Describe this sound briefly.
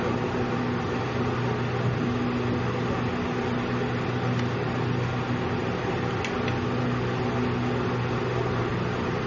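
Steady mechanical hum of a motor-driven room appliance running, a constant low drone, with a couple of faint clicks.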